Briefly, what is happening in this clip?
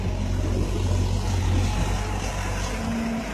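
Diesel engines of a dump truck and a crawler excavator running steadily.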